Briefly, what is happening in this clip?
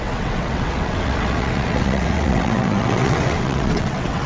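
Engine and road noise heard inside a vehicle's cab while driving on a motorway: a steady rumble and tyre hiss with a low engine hum.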